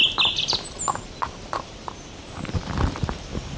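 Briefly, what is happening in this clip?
Small birds chirping in short repeated phrases.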